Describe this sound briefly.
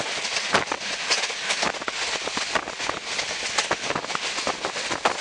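Train running at speed, heard from inside a carriage: a steady rush of running noise broken by frequent short clicks and clatter of the wheels over the rails.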